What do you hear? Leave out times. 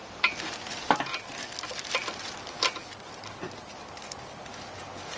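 Hand work on a motorcycle's swingarm pivot and suspension linkage: small metal parts clicking and clinking, irregular.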